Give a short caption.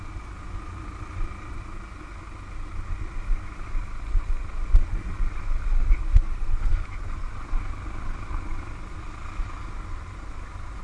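Motorcycle being ridden over a rough dirt track.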